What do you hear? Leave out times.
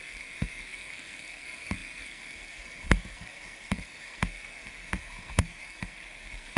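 Waterfall water rushing steadily close to the camera, broken by many irregular sharp knocks and taps.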